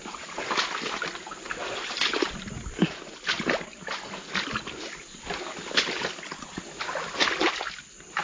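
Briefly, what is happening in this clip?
Boots squelching and splashing through soft swamp mud and shallow water, a run of irregular steps under a heavy load.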